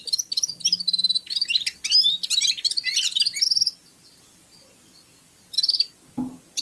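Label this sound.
songbird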